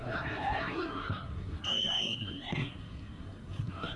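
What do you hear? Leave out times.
Footballs being kicked on a grass pitch: sharp thuds.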